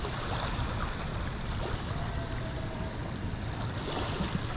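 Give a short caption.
Steady noise of moving water with a low wind rumble, swelling briefly a few times.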